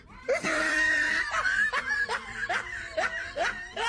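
A person laughing hard in quick repeated bursts, starting with a loud outburst about half a second in.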